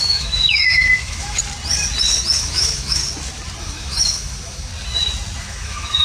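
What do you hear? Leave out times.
Small birds chirping.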